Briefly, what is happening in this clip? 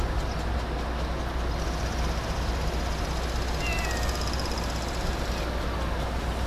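Steady low rumble of outdoor background noise.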